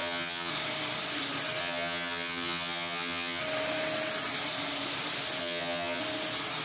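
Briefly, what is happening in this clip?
Upright vacuum cleaner running steadily while being pushed across carpet.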